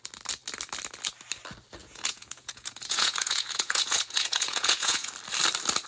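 Thin plastic shrink wrap crinkling and tearing as it is slit with a utility knife and peeled off a plastic capsule ball. The crinkling starts as scattered crackles and turns dense and loudest from about halfway through.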